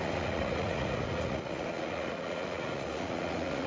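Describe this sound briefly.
Container freight train's wagons rolling past at close range: a steady rumble and rattle of steel wheels on the rails.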